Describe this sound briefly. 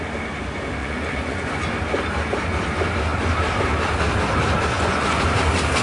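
Peppercorn A1 Pacific steam locomotive 60163 Tornado running tender-first past close by, with the rumble of its wheels and clicking over rail joints.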